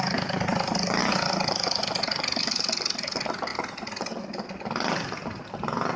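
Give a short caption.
Minibike engine running at a steady idle.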